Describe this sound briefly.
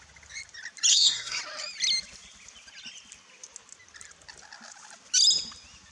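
Rainbow lorikeets and crimson rosellas calling.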